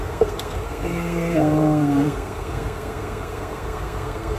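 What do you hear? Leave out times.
Steady electric hum from a portable induction cooker under a low, even noise of the broth heating in the wok.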